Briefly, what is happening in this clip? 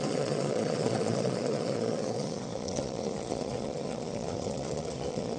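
Skateboard wheels rolling steadily over rough asphalt.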